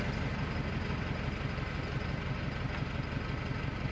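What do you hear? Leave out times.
Engine and road noise heard from inside a moving vehicle.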